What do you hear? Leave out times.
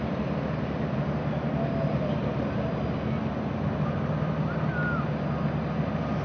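Steady low hum of an idling bus engine with general outdoor traffic noise.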